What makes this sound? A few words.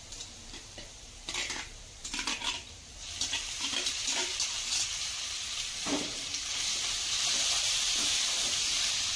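frying food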